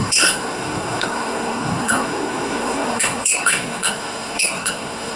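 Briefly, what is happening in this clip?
Dog chewing a squeaky tennis ball: short, sharp, high-pitched squeaks in irregular clusters of several at a time, with gaps between.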